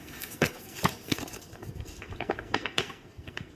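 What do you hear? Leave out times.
Handling noise.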